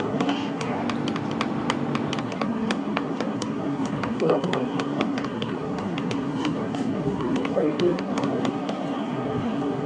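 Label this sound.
clapping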